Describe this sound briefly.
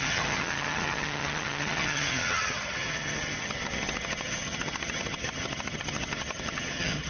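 Kawasaki TD33 two-stroke brush-cutter engine running and revved up and down from the carburettor throttle.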